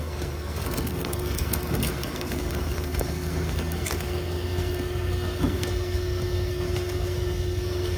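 Axial SCX6 RC rock crawler driving: a steady electric motor whine over a low hum, with scattered sharp clicks and knocks, the loudest about three and a half and five and a half seconds in.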